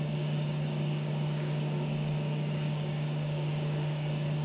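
Steady low electrical hum, one even pitch with faint hiss under it, unchanging throughout.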